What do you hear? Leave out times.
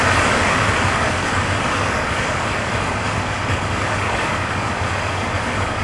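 Wind rushing over the action camera's microphone with the 1999 Kawasaki ZX-9R's inline-four engine running underneath as the motorcycle rides along at a steady pace.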